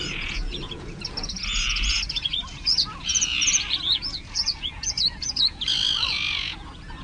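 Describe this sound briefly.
Wild birds singing and chirping together, a dense run of quick high notes and trills from several songbirds.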